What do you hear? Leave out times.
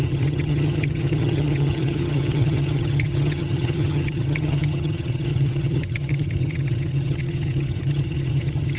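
Cruiser motorcycle's engine running under way, heard close up from its handlebars.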